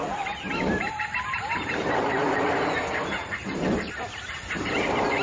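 Birds calling in forest, several overlapping calls, with short rising-and-falling whistled notes about half a second in and louder spells about one and a half and four and a half seconds in.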